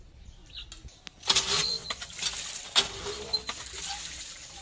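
Hand pump being worked, water gushing and splashing into a plastic basket, starting suddenly about one and a half seconds in. There are a couple of sharp metallic knocks from the pump.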